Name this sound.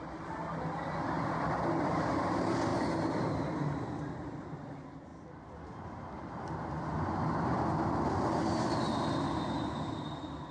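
ride vehicle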